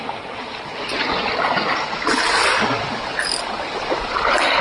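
Small sea waves washing and splashing against shoreline rocks, swelling louder about two seconds in and again near the end.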